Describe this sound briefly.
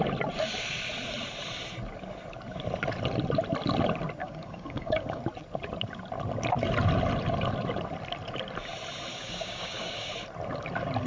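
Scuba diver breathing through a regulator underwater.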